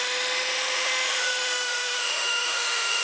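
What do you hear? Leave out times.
Skil handheld belt sander with a 50-grit belt running steadily, a motor whine over the rasp of the belt grinding dried ink off a carved wooden sign. The whine wavers slightly now and then as the sander is pressed into the work.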